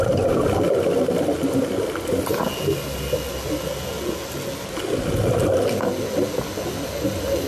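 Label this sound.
scuba bubbles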